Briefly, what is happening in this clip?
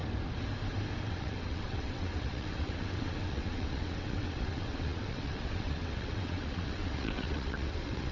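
Steady, loud drone inside the cargo hold of a C-130J Super Hercules in flight: the four Rolls-Royce AE 2100 turboprop engines and rushing air make a deep, constant hum under a wide hiss.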